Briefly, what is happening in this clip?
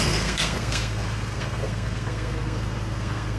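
Damaged four-storey concrete building collapsing.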